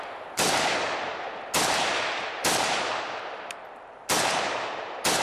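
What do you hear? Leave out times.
AK-47 rifle (7.62×39mm) fired semi-automatically.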